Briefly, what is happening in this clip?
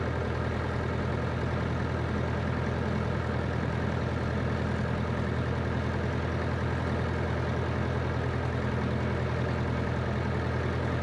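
Steady drone of a Cessna 140's four-cylinder engine and propeller, heard from inside the cabin, with no change in speed.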